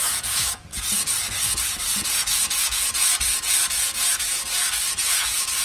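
600-grit sandpaper on a hand sanding pad rubbed back and forth over a primed motorcycle petrol tank, a quick even rasping of about three strokes a second with a brief break about half a second in. The sanding is flatting high spots and scratches in the primer, shown up by a dry powder guide coat.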